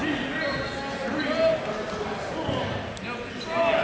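Overlapping shouts from spectators and coaches in a large echoing gym, none of them clear words, with a single sharp knock about three seconds in.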